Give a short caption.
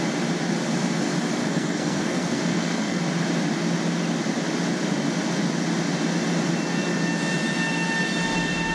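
Metro-North commuter train at the platform: a steady hum and hiss.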